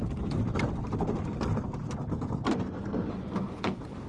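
Plastic Sportyak 245 boat being pushed and rolled into a pickup truck bed: a continuous low rumble of the hull moving over the truck, with irregular knocks and clicks of plastic.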